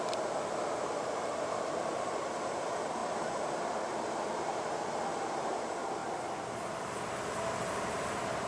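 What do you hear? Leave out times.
Fryer MC-45 vertical machining center running with its axes traversing: a steady mechanical whir whose tone wavers slowly.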